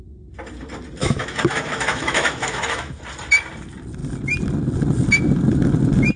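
Railway handcar rolling along the track: a rumble and clatter of wheels on rails that grows louder in the second half, with a few sharp knocks and a short squeak about once a second as it is pumped along.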